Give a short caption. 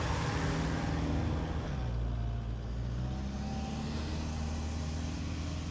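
Toyota Prado 4WD driving through soft sand, its engine pulling under load with the sound of tyres churning sand.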